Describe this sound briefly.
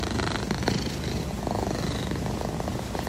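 Egyptian Mau cat purring steadily.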